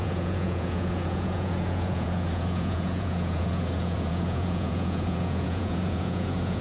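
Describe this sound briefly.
Kubota DC-105X combine harvester running steadily as it harvests rice, with a constant low engine hum.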